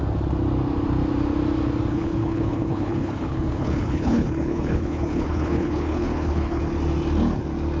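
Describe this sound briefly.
ATV engine running steadily while riding, its pitch rising and falling with the throttle.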